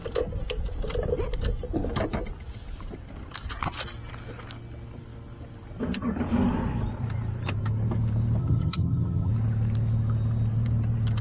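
A boat's outboard engine starts about five and a half seconds in and settles into a steady idle. Before that, there are scattered clicks and rattles of gear being handled.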